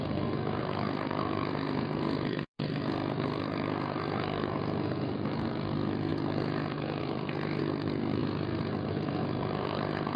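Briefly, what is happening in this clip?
Propeller-plane piston engine running steadily, with a slow rise and fall in its drone.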